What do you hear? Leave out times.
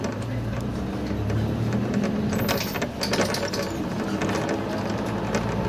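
Inside a Nissan Diesel Space Runner city bus on the move: the diesel engine drones steadily under tyre noise on a wet road.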